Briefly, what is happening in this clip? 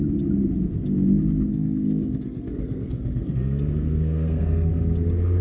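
50cc scooter engine running on the move, its pitch rising and falling several times as it accelerates and eases off.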